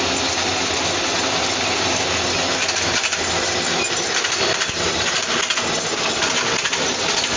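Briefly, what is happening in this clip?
Bamboo strip slicer machine running as bamboo strips are fed through and cut, a steady dense clatter and rattle throughout.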